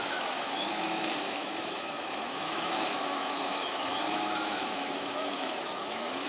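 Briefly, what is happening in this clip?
Backpack brush cutter's engine running steadily.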